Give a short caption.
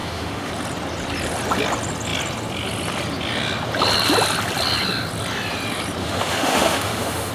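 Waterside ambience: light wind on the microphone over gentle lapping of calm water.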